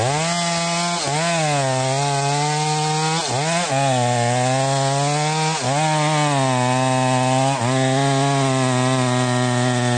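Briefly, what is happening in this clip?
Two-stroke chainsaw cutting into a standing tree trunk at high revs, its engine note wavering up and down as the chain loads and frees in the cut.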